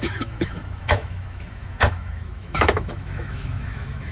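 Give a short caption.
Heavy cleaver chopping fish on a wooden chopping block.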